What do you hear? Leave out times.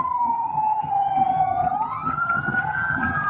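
Several police sirens wailing at once and out of step: each rises quickly.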